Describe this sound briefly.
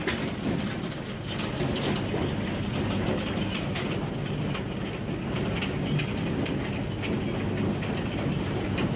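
Stone-crushing plant running: a jaw crusher and belt conveyors carrying crushed rock, a steady, dense clatter and rattle of stones and machinery.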